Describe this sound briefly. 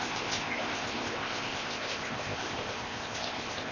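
Steady rain falling on leafy plants: an even hiss with many small drop hits.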